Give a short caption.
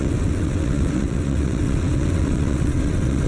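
Single-engine propeller airplane's engine and propeller running steadily, heard from inside the cockpit, with a steady rushing noise over a low hum.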